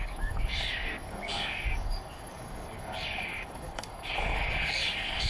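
Small songbirds chirping and twittering in short high-pitched bursts of about half a second, several times, with a longer run of twittering near the end.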